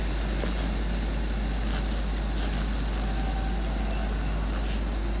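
Steady low rumble and hiss of outdoor background noise, with a faint click about half a second in.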